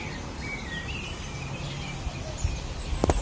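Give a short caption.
Outdoor ambience.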